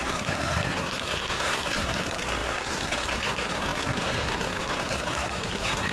bij Bea
fietsend door het Haagse Bos